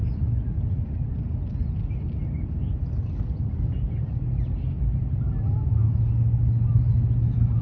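Outdoor park ambience: small birds chirping faintly and now and then over a steady low rumble. The rumble grows louder about six seconds in.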